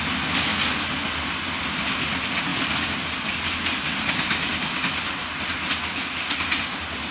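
SNCF X72500 diesel multiple unit running over station pointwork, its wheels clicking irregularly over rail joints and switches above a steady engine and running drone, which eases slightly near the end.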